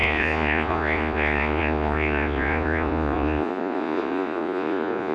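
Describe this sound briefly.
Outlaw Late Model race cars running laps on a paved short-track oval. Their engines make a continuous loud drone that rises and falls in pitch as the pack circles past.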